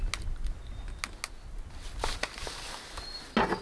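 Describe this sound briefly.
Handling of a Klarus CL2 camp light: scattered plastic clicks and scrapes as it is switched and slid out into a lantern.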